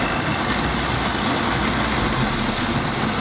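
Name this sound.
blender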